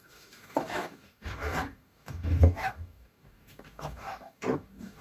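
Kitchen knife slicing white mushrooms on a plastic chopping board: a few faint, irregular taps as the blade cuts through and meets the board, with one duller knock near the middle.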